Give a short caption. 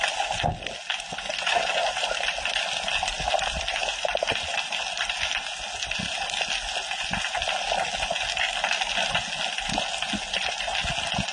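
Underwater reef sound heard through an action-camera housing.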